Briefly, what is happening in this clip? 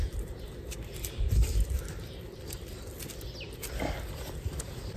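Wooden poles being handled and lashed together with twine.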